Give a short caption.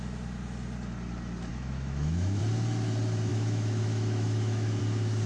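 Utility digger-derrick truck's engine running steadily.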